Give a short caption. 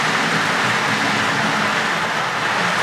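HO-scale model train, a Jouef BB 36000 electric locomotive hauling flat wagons, running along the track: a steady rolling noise of wheels on rails.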